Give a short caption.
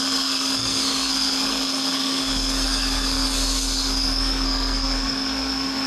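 Hot air rework station blowing steadily on an iPhone X logic board to desolder the U5600 touch IC. It is a continuous rushing hiss with a steady hum and a high fan whine that dips now and then.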